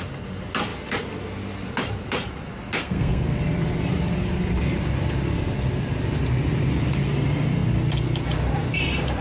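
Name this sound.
electric motor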